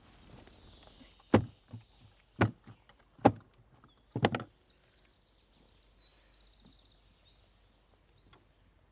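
Four sharp knocks about a second apart. Then faint metallic scraping and clicking as a lockpick works the iron lock of a wooden chest.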